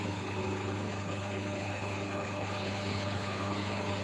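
Steady low hum of a hydraulic paper plate machine's electric motor and hydraulic pump running.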